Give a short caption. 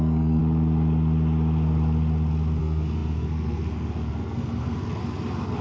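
Propeller aircraft engines droning steadily on an old film soundtrack played back in a hall.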